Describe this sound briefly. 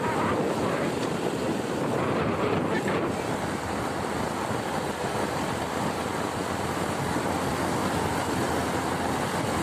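A motorcycle being ridden at a steady speed: its engine runs under heavy, steady wind noise on the microphone.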